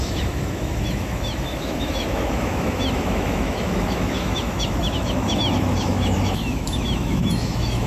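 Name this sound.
fishing reel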